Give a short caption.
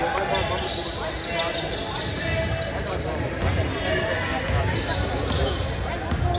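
Basketball bouncing on a hardwood gym floor during a game, with indistinct voices of players and onlookers calling out, echoing in a large gym.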